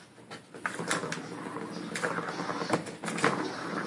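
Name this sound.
cat toy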